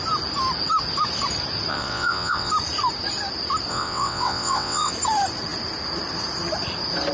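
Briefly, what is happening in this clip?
Young puppies whimpering.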